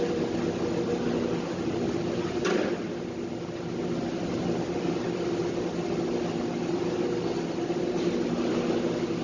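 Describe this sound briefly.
Steady hum of running factory machinery.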